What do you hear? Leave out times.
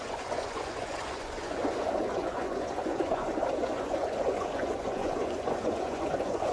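Water pouring from a spring spout and splashing into a metal bowl as lettuce is rinsed by hand. The running and splashing shift in pitch a few times.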